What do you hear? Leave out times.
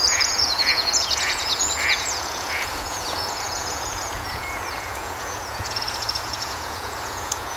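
Wild birds singing and calling: high chirps and trills from small songbirds come and go throughout.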